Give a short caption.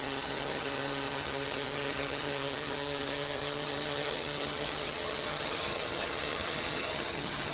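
Superkart engine running hard, very loud, under a heavy rush of wind and road noise.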